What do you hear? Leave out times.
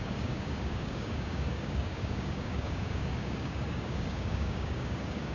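Steady rush of a small river's water running over rocks, an even hiss.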